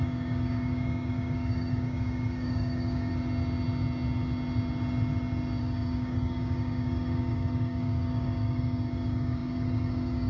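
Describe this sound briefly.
Steady cabin noise of a Mil Mi-17 helicopter in flight: a loud low rumble with a strong steady hum and several higher steady whining tones from the engines, rotor and gearing, heard from inside the passenger cabin.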